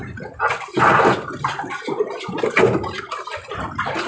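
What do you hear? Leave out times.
Seawater sloshing and lapping against a small boat's hull, with indistinct voices talking at times.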